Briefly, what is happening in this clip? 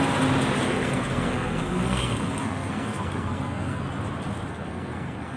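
Street traffic: a car passing close by.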